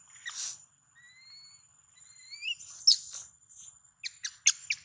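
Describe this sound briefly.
Newborn long-tailed macaque crying.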